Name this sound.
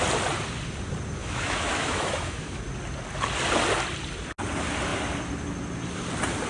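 waves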